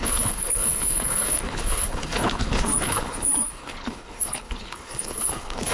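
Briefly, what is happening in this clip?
Mountain bike riding down a dirt forest trail: tyres rolling on dirt, with the bike rattling and knocking over bumps and roots.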